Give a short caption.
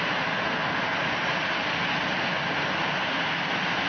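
Jet airliner engines running with a steady, even rush that neither builds nor fades.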